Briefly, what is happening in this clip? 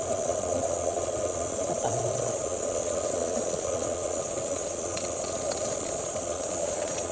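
A steady drone of tropical forest insects: a high, constant hiss over a lower steady hum, with a few faint clicks.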